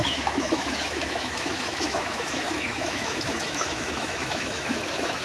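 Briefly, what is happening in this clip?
Shallow creek water running and trickling steadily, with small scattered splashes as a person wades and moves probes through it.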